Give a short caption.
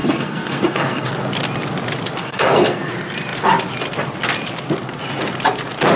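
Clunks and knocks of people scrambling into an old Chevrolet pickup truck's cab.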